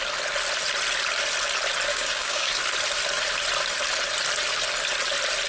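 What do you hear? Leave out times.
Steady water-like rushing noise, even throughout, with no distinct events standing out.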